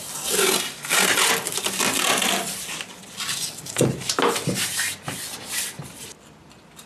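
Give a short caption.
Paper masking tape pulled off the roll in several loud ripping pulls and pressed down onto the steel anvil.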